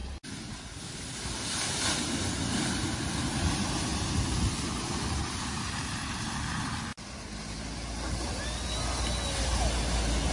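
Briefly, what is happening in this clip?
Cars driving through a flooded ford one after another: engines running while the tyres throw water up in a rushing splash. There are four separate passes, each cut off abruptly.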